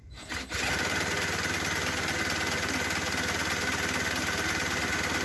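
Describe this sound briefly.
Cordless drill cranking a Stihl BR 400 leaf blower's two-stroke engine through its starter.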